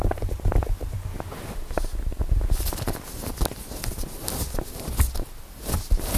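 Fingers, one hand in a disposable glove, rubbing, tapping and pressing a cream-coated brain model close to the microphone: a dense run of small crackling clicks and taps over soft low thuds.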